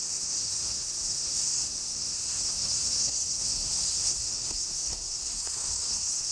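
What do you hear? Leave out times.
Chorus of cicadas shrilling steadily, a dense, unbroken high-pitched hiss, over a faint low rumble.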